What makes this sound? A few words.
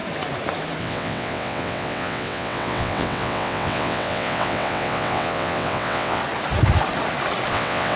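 stream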